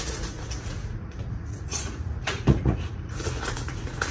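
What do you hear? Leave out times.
Plastic snack packet crinkling and crackling as it is torn open and handled.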